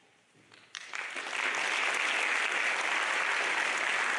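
Audience applauding: after a brief near-quiet, a sharp click about a second in, then the clapping starts and holds steady.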